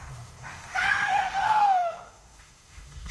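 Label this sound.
human shout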